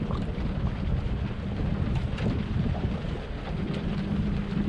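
Wind buffeting the camera's microphone outdoors, a low crackling rumble, with a faint steady hum underneath.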